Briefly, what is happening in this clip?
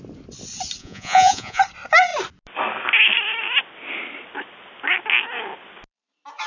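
A run of short animal clips with abrupt cuts between them.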